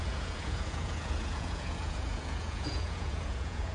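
Steady low rumble of vehicle traffic, with wind on the microphone.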